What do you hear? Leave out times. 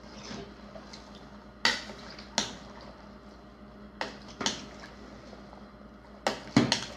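A metal spoon stirring corn kernels and chopped chilacayote in water in a pot, clacking and scraping against the pot's side. About seven sharp knocks come at irregular intervals.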